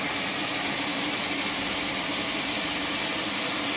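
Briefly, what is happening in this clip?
Band sawmill running steadily: its motor and moving band-saw blade make a loud, even machine noise with a strong high hiss.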